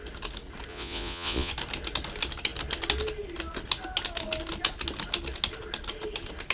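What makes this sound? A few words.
keyboard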